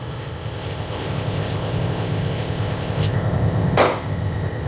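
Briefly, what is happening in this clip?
Aerosol brake cleaner spraying to degrease the screws.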